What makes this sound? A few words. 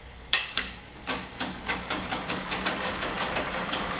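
spoon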